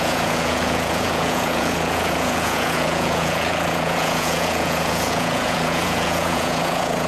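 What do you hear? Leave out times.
Bell 407 helicopter running loud and steady: a single turboshaft engine's thin high whine over the steady throb of its four-blade main rotor.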